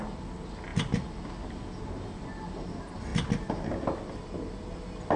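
Sharp metallic clicks, mostly in close pairs a couple of seconds apart, as the spring clips on an edge inking machine's rack snap onto leather strips, with a short rattle in the middle. Under them runs a steady low hum.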